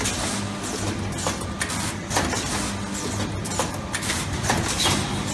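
Automatic steel-wire hook-row ball-head welding machine running: a steady hum under irregular sharp clanks and clicks from its moving steel parts and wires, about two a second.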